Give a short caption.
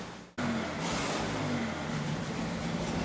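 1950 DeSoto's inline six-cylinder flathead engine idling steadily shortly after a cold start.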